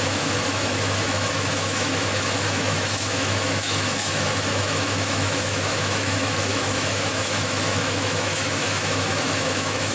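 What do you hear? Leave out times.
Steady hum of a kitchen appliance.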